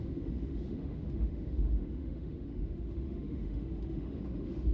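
Cabin noise of a Ryanair Boeing 737 taxiing: a steady low rumble from the jet engines and the rolling airframe, with a few soft low thumps about one and a half seconds in and again near the end.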